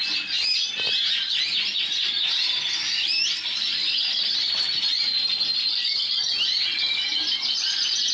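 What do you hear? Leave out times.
Many domestic canaries singing and chirping at once in a dense, unbroken chorus of rapid trills.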